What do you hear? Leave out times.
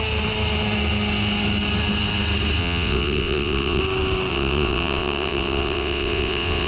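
Sport motorcycle engine running at high revs in fifth gear through a long fast bend.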